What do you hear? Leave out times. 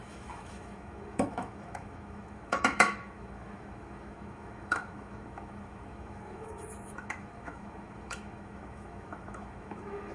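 Metal canning lids and screw bands clicking and clinking on glass mason jars as the lids are set on and the bands screwed down finger tight. A few scattered clinks come first.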